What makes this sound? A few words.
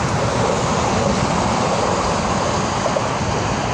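car exhaust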